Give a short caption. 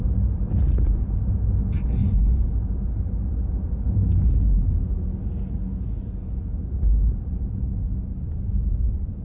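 Low road and engine rumble heard inside a moving car's cabin.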